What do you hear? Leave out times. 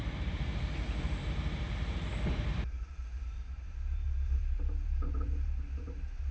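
Heavy construction machinery running with a steady low engine rumble.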